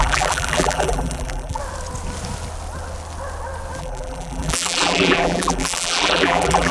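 Two shotgun shots about a second apart, each sharp crack followed by a long fading echo.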